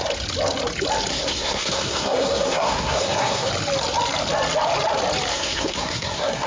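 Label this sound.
pouring water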